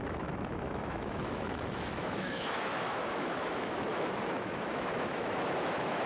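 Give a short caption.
Steady rush of wind buffeting the microphone and road noise from a car driving at speed.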